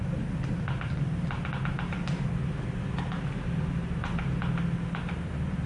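Light clicks, some single and some in quick runs of several a second, over a steady low hum.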